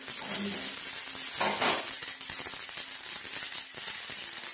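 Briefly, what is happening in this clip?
Small dark seeds dry-roasting in a nonstick frying pan, crackling and rattling against the pan as they are stirred and the pan is shaken.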